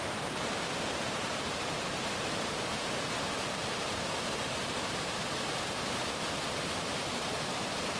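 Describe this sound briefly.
Wiscoy Falls: wide, low cascades of creek water rushing steadily over stepped rock ledges, a loud, even roar of falling water.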